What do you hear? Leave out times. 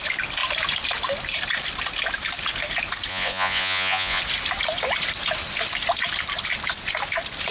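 Water trickling and splashing steadily from a small clay fountain into a shallow pond, with a dense patter of fine drips.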